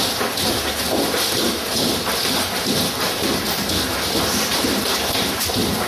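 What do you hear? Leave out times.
Many people's footsteps on a wooden floor, an overlapping, irregular patter of shoe strikes as a group walks around the room.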